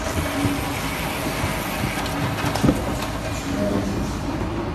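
Carton-packing line machinery running steadily with a hiss, and a short clatter of knocks about three seconds in as boxes move through the sealer and over a metal roller conveyor.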